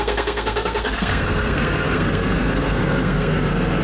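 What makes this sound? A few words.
diesel engine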